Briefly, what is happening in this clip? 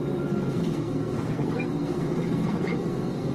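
A 2017 Nova Bus LFS city bus's Cummins L9 diesel engine running while the bus drives, heard from inside the passenger cabin: a steady engine hum that shifts in pitch now and then, with scattered knocks and rattles from the bus body.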